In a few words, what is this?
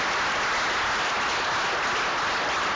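applause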